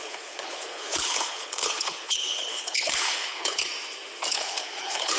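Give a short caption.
Badminton rally: sharp racket hits on the shuttlecock at irregular intervals and brief shoe squeaks on the court floor, over steady arena background noise.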